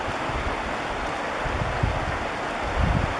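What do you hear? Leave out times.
Fast river rapids rushing steadily.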